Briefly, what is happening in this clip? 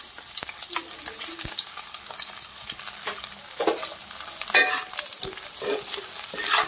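Eggplant and onion slices sizzling and crackling in hot oil in a black wok, with a spatula stirring and scraping them against the pan.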